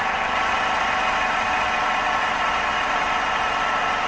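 Fidget spinner spinning on a flat surface, its bearing giving a steady, even whir.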